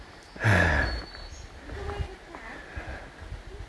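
A man's short breathy vocal sound about a second in, falling in pitch, then faint outdoor background.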